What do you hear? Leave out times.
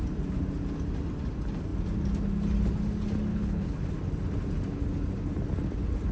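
Diesel engine of a 1985 Blue Bird Wanderlodge motor coach running steadily while driving, heard from the driver's seat as a low rumble with road noise; it sounds like a bulldozer.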